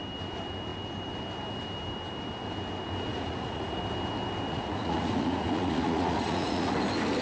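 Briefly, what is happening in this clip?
A level-crossing warning buzzer holds one steady high tone while the EMD 8-645E3C two-stroke diesel locomotive approaches, its engine running.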